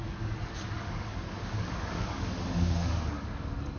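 Car cabin noise while driving: steady low engine and road rumble with tyre hiss, swelling briefly a little past the middle.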